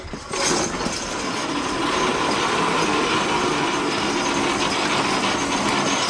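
Team of draft horses lunging into a pull with a 3,400 lb weighted sled about half a second in. From there the sled scrapes and grinds steadily over the dirt track.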